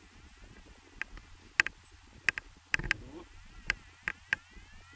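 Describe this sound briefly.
Footsteps crunching on snow: short, sharp crunches at an uneven walking pace, some in quick pairs, with faint squeaks from the boots on the snow.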